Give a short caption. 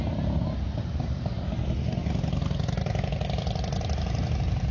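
Harley-Davidson motorcycles riding past one after another, their engines a steady low rumble that swells as each bike goes by, with some revving. Voices of a crowd are underneath.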